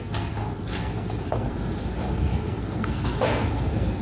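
Soft footsteps and a few light knocks as performers step up to and settle on piano benches, the most distinct about one and a half and three and a half seconds in, over a low steady hum.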